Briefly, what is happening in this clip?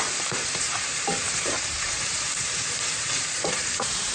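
Shredded carrots and dried mushroom pieces sizzling in a frying pan while a wooden spatula stirs them, clicking and scraping against the pan about a dozen times.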